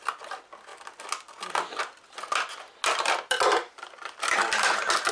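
Scissors cutting through a stiff plastic clamshell blister pack, then the plastic crackling and snapping as it is pulled apart to free the wrench. Sparse crackles at first, growing denser and louder in the second half.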